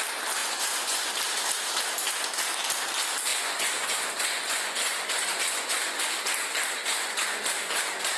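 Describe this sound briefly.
A group of people clapping their hands together in a fast, steady, unbroken run, as a group clapping exercise.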